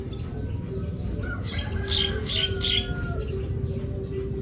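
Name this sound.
bird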